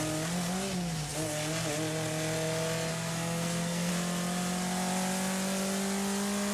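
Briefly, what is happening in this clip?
Triumph Spitfire Mk3's four-cylinder engine heard from inside the cabin, pulling hard under racing load with its revs climbing slowly and steadily.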